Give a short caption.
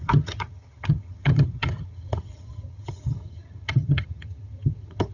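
Fingers and a kitten's paws tapping and scratching on a clear plastic storage drawer during play: irregular clusters of sharp clicks and light knocks, with brief pauses between bouts.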